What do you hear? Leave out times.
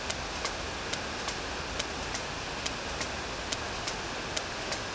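Sperm whale regular echolocation clicks picked up by a deep-water hydrophone.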